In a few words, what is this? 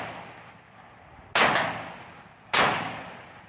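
rifle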